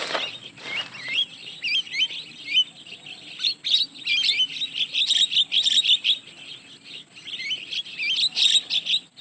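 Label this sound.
starling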